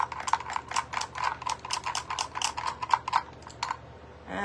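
A rapid, uneven run of small mechanical clicks, several a second, lasting nearly four seconds.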